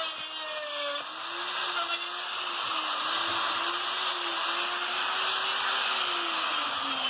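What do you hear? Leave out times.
Plunge router motor running under load as a wide bit flattens a wooden slab.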